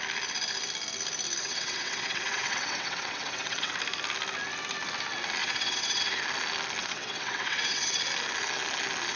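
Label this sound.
belt grinder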